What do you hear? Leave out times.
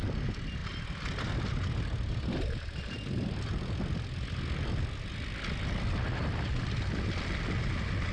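Wind buffeting the microphone of a handlebar-mounted camera on a moving bicycle, with tyre rumble on the road.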